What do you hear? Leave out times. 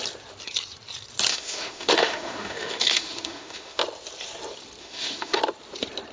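Irregular crackles and crunches, a dozen or so sharp snaps at uneven intervals: hands and feet moving among dry shrub branches, leaves and ground while berries are picked.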